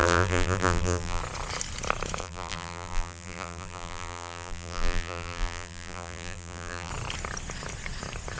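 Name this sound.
cat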